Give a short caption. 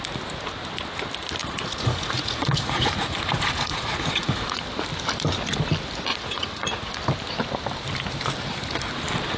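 Knife and fork clicking and tapping on a wooden cutting board as a tomahawk steak is cut, in an uneven run of small sharp clicks with a few heavier knocks.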